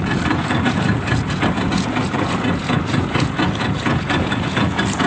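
Small fishing boat's engine running steadily at low speed.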